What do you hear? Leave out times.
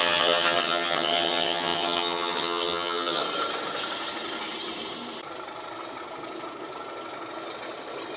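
Class 37 diesel engine sound from a model locomotive's DCC sound decoder (Legomanbiffo's West Highland Class 37 sound file on an ESU LokSound V5), played through small on-board speakers as the models run.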